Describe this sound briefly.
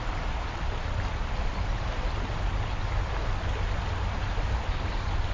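Rain-swollen river rushing steadily past the bank: an even rushing hiss over a low rumble.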